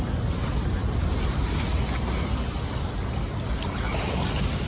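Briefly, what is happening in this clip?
Wind rumbling on the microphone over the wash of small waves at the shoreline, with a few faint ticks.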